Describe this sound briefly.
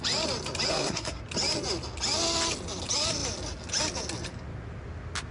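Kidzone 6-volt ride-on bumper car's electric drive motors whining up and falling off again in short spurts as its joysticks are pushed, with scattered clicks.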